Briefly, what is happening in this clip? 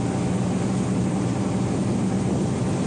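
A party fishing boat's engines running steadily under way: a low, even drone, with the rush of water along the hull.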